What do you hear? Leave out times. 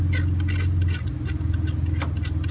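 Short, irregular scrapes of a hand tool cleaning gunk off the thermostat housing mounting surface on a 2006 Ford Mustang's V6 engine.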